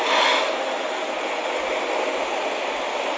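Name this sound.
background noise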